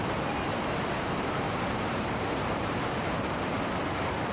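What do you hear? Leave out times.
White-water rapids of a mountain river, a loud, steady rush of water pouring over and around boulders.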